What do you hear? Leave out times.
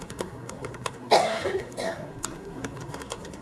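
Typing on a MacBook Air keyboard: quick, light key clicks as commands are entered.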